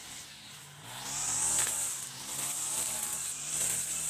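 Petrol brush cutter (grass trimmer) running as it cuts grass: the small engine drops back about half a second in and revs up again about one and a half seconds in, with a hiss from the spinning cutter.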